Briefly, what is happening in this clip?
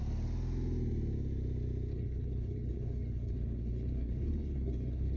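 Escort motorcycle engine running on the road, its pitch rising and falling with the throttle over a heavy low rumble.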